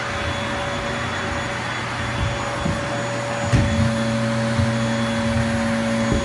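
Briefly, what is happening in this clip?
Canister vacuum cleaner running steadily, with a constant motor whine over a rushing hiss of air, as its floor head is pushed over wood-look flooring.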